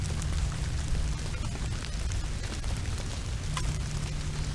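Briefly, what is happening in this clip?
Steady hiss with a low hum and scattered faint ticks.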